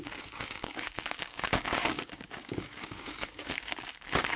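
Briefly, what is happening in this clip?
Foil booster-pack wrappers crinkling and rustling in the hands as trading-card packs are handled and opened, an irregular run of crackles with louder flurries.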